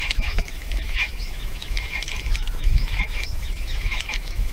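Spinning reel being cranked to retrieve a cast lure: a light, repeated whirring with small clicks, over a low rumble on the microphone.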